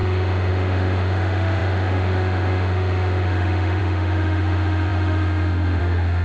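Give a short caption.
Evolution 7-77 seven-cylinder radial gas engine of an RC Ag-Cat running at steady flying throttle, heard from onboard the model.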